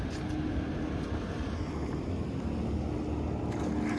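Steady low hum of a fishing boat's idling motor under wind noise, with a hooked salmon thrashing and splashing at the surface alongside; the splashing grows near the end, with one sharp splash just before the end.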